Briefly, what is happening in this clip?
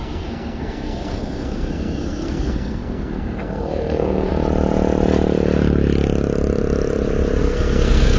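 Motor vehicles passing on the road over a steady traffic rumble.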